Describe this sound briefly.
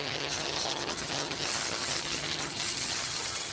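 Wind buffeting the microphone.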